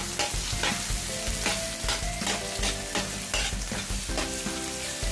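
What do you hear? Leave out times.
Ginger and garlic sizzling in hot oil in a metal wok, stirred with a metal spatula that scrapes and clicks against the pan again and again.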